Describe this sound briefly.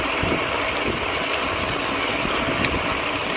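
Steady rushing noise from the moving ride, wind and road rumble on the microphone of a camera carried along on a bicycle.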